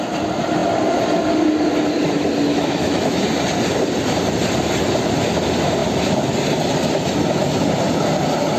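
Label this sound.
freight train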